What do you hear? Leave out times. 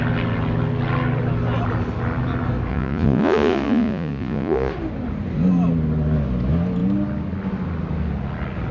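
Supercar engines, including Ferrari V12s, running at low speed as the cars crawl past in a convoy.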